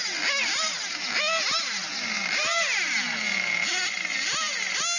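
Radio-controlled drag cars' engines revved in quick throttle blips on the start line, about two a second, each rising sharply in pitch and falling away.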